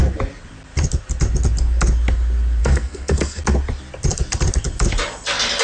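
Computer keyboard typing: irregular runs of keystrokes as a new password is typed and then retyped at a terminal password prompt.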